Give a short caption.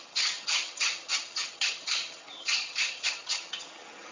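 Hand-twisted pepper mill grinding black pepper over raw chicken.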